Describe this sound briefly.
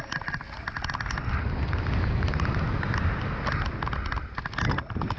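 Mountain bike descending a dry, rocky gravel trail: tyres crunching over loose stones with a low rushing of wind on the microphone.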